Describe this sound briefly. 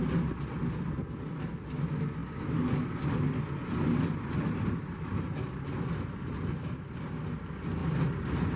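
Tractor engine running steadily and driving a Claas Markant 65 conventional baler through its PTO shaft, with a fast, even mechanical clatter over the engine note.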